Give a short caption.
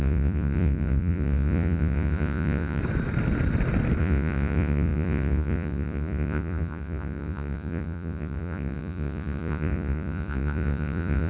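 Honda CB500 motorcycle ridden at speed, heavy wind buffeting on the microphone over its parallel-twin engine running, with a higher engine tone that comes and goes several times.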